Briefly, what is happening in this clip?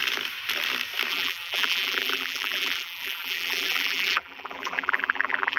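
Liquid in a drinking glass fizzing and sizzling around a ball held down in it with tin snips, in uneven surges of hiss.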